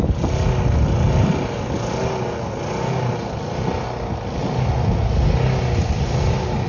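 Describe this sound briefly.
A diesel-hauled freight train passing.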